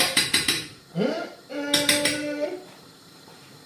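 A metal utensil clinking against a pan several times in quick succession in the first second, and again about two seconds in, with a man's short laugh and a held, hummed 'mm' as he tastes the food.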